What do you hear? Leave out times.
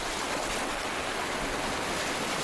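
Small waves breaking and washing up on a sandy beach.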